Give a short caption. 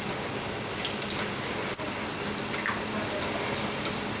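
Italian greyhound puppies eating soft canned dog food mixed with dry kibble: faint wet licking and chewing, with scattered small clicks.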